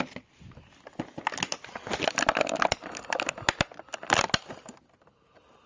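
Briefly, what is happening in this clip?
Advent calendar packaging being handled: crinkling, tearing and clicking of the wrapping as a small toy piece is worked out of it, in two busy spells with a quieter pause between.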